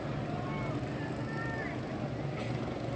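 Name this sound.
go-kart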